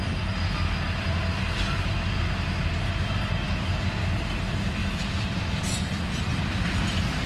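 Double-stack intermodal container well cars rolling past on jointless track, giving a steady, loud rumble of steel wheels on rail. Short high-pitched rushes of wheel noise rise out of it near the start, about 1.5 and 5.5 seconds in, and most strongly near the end.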